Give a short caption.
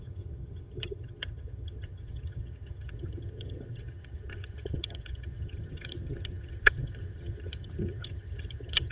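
Underwater sound picked up by a camera drifting along a coral reef: a steady, muffled low rumble of moving water, with scattered sharp clicks and crackles throughout.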